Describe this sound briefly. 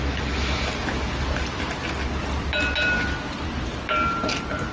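A spoon stirring a thick chili-paste sauce in a glass bowl, with a handful of irregular clinks as it knocks the glass, each leaving a brief ringing tone.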